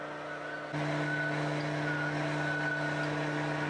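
CNC vertical cylinder-honing machine running as it hones the cylinder bores of a Nissan RB26 block through a bolted-on torque plate: a steady motor hum with a high whine over the grinding noise, louder from about a second in.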